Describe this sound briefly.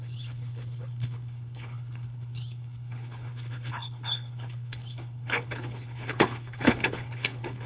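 Dalmatian's paws and claws knocking and scraping against a wooden gate as it hops on its hind legs and springs up onto it.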